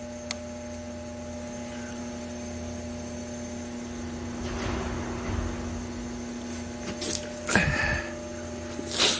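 A steady electrical hum, with a few short handling noises in the second half.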